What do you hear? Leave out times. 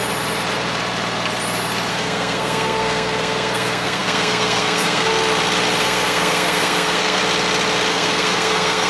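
TYM 2515 compact tractor's three-cylinder diesel engine running steadily while it powers the backhoe attachment digging a trench, with a higher tone that comes and goes as the hydraulics work.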